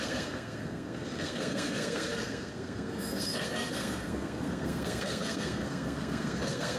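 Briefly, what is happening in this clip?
Intermodal freight train cars rolling past at close range.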